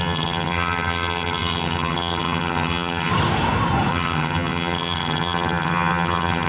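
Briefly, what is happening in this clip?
Heavy road traffic.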